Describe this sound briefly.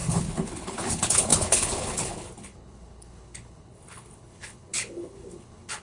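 Racing pigeons in a loft.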